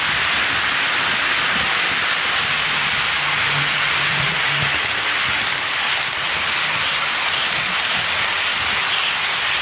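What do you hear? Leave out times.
HO scale model freight train rolling past on sectional track: a steady rushing clatter of small metal wheels on the rails, with a faint low hum coming and going a couple of times.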